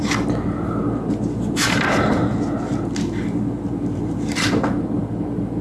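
Pages of a hardcover book being turned and handled: a few soft paper rustles, the loudest about one and a half seconds in, over a faint steady hum.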